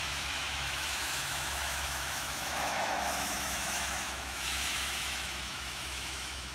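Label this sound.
car tyres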